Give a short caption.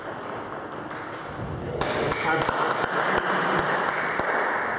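Celluloid or plastic table tennis ball ticking off bats and table in quick back-and-forth rallies.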